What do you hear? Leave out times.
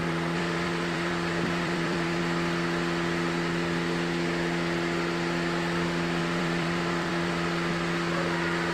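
Steady low hum made of several constant tones under an even hiss, like a fan or electrical appliance running.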